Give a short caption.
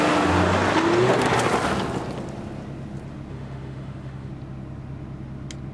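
Off-road 4x4 engines on a dirt track.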